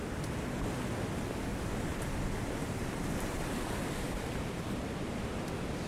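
Steady rush of sea waves breaking and washing over a rocky shore, swelling slightly in the middle.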